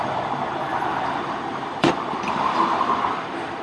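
Steady low room noise with one sharp click about two seconds in.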